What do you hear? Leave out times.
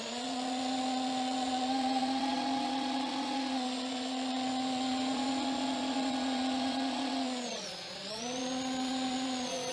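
FPV quadcopter's electric motors whining steadily, their pitch dipping and climbing again as the throttle is eased off and pushed.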